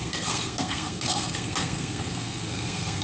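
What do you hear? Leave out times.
Chopped onion and capsicum sizzling in hot oil in a kadhai while being stirred with a spatula.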